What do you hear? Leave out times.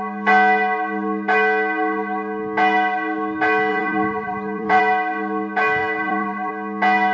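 Church bell ringing in a steady, unbroken series of strokes, each stroke's hum carrying over into the next so the low tone never dies away.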